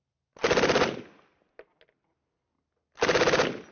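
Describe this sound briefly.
M240B belt-fed machine gun, fitted with a Rugged Suppressors Razor 7.62 suppressor, firing eleven short bursts of automatic fire.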